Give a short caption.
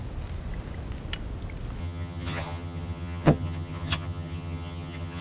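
Canoe sounds: scattered small knocks and water sounds, as of a paddle working against the hull, over a steady low rumble.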